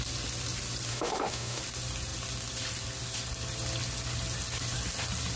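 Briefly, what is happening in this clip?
Sliced onions and bell peppers sizzling in hot olive oil in a frying pan, a steady frying hiss.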